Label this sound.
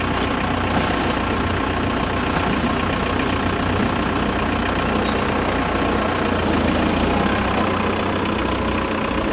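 train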